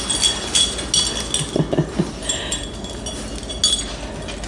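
Light metallic clinking and jingling while a small dog shakes and tugs a plush toy: a string of quick small clinks that thins out, with one sharper clink near the end.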